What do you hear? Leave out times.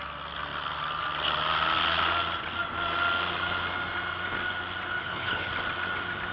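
Old farm tractor engine running at a steady speed while towing a bench wagon.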